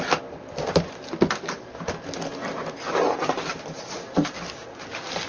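Packing tape being slit with a blade along the top of a cardboard box, then the cardboard flaps opened and a plastic bag handled, with scattered scrapes, knocks and crinkles.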